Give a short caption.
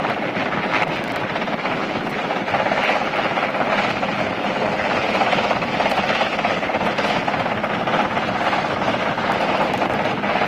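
Navy SH-3 Sea King helicopter flying close by, its rotor and twin turbine engines making a steady noise.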